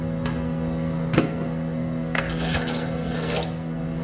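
Sharp metallic clinks and clatters of glassblowing tools and glass being handled: a single click, then a knock, then a quick run of rattling clinks. Under them runs the steady hum of the studio's furnace and blower equipment.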